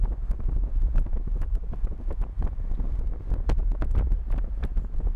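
Wind buffeting the microphone from a moving car, a loud low rumble, with many scattered sharp ticks throughout.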